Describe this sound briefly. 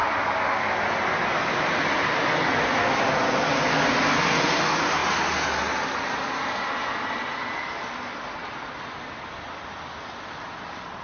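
A road vehicle passing.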